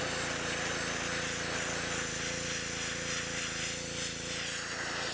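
Pressure washer running steadily with a 15-degree nozzle, a steady hum under the hiss of the water jet spraying onto a raccoon hide on a fleshing beam.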